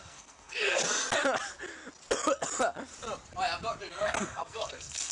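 Boys coughing and spluttering after a mouthful of ground cinnamon, mixed with laughter, with several short sharp coughs or spits about one and a half to two and a half seconds in.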